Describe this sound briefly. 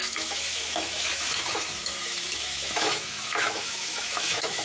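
Metal ladle scraping and clinking against an aluminium pressure cooker as chicken pieces are stirred and fried with spice powders, over a steady sizzle.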